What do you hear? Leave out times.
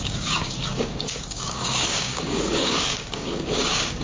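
Powdery white ice being bitten and chewed: a dense, crisp crackling crunch of many small snaps.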